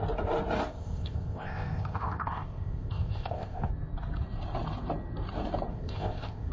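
Irregular scraping and rubbing, with a few light knocks, as things are handled at a charcoal barbecue grill.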